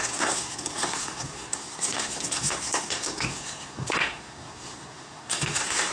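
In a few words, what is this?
paper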